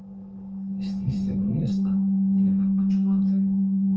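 Singing bowl sounding a steady, pure low tone. It dips just after the start and swells back up about half a second in.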